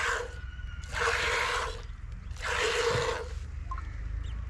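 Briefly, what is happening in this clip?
Milk squirting into a metal pail as a cow is milked by hand.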